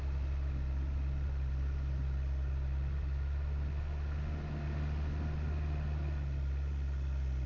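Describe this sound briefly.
Four-wheel-drive vehicle's engine running steadily as it drives slowly along a rough dirt track.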